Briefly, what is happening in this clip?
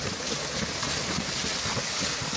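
A longfin mako shark thrashing and splashing in shallow breaking surf, the wash of the waves running throughout, with wind buffeting the microphone in irregular low thumps.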